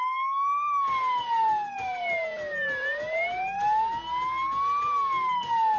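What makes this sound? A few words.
siren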